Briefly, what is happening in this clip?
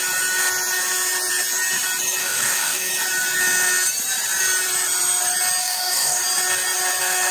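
Angle grinder with a cutting disc slicing through a ceramic tile: a steady motor whine over a gritty grinding hiss.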